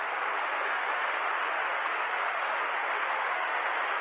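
River water rushing steadily, an even noise with no breaks.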